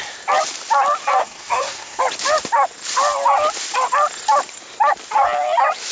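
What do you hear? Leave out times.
Two beagles baying on a rabbit's track.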